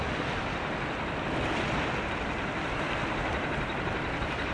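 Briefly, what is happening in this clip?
Steady low drone of a small coastal general cargo ship's engine as it passes, mixed with a steady wash of water and wind.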